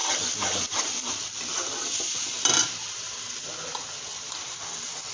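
Onion, garlic and green-chilli masala paste sizzling as it fries in hot oil in a metal kadhai, with a spatula stirring and scraping through it. A sharper knock comes about two and a half seconds in.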